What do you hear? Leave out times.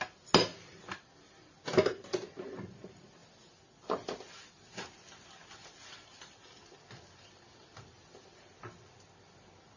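Kitchen utensils and cookware clattering and knocking.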